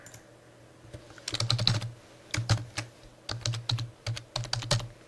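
Computer keyboard typing: irregular runs of key clicks that start about one and a half seconds in and stop shortly before the end.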